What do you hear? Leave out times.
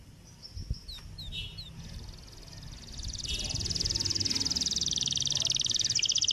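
Domestic canary singing.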